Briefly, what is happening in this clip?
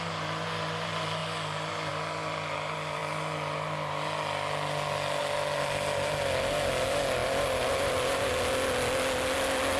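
Pro Stock semi truck's turbocharged diesel engine running hard under load as it pulls a sled.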